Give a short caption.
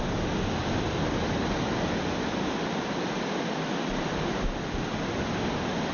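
Surf washing up a sandy beach, a steady rushing hiss, with wind gusts rumbling on the microphone a few times.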